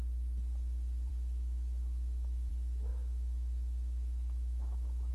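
Steady low electrical hum with a fainter steady tone above it, and a few faint rustles of the plastic bag around the model-kit parts sprue being handled, about two and a half and four and a half seconds in.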